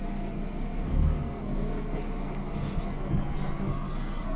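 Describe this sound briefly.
Inside a Higer KLQ6129GQ2 diesel city bus on the move: the engine drones steadily throughout.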